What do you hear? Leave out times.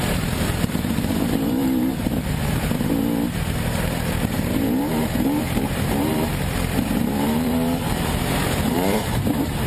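Husqvarna dirt bike engine heard close up from the rider's position, running continuously and revving up and easing off again and again as it climbs through the gears: a rising note several times over.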